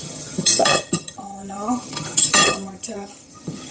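A steel knife clinking sharply against a ceramic plate twice, about two seconds apart, as a rolled skirt steak is cut through on it, with a brief voice between the clinks.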